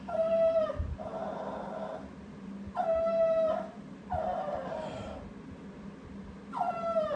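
Small long-haired dog whining and howling in a series of about six drawn-out, high-pitched calls, the last one falling in pitch near the end. It is whining for a lost ball it cannot reach.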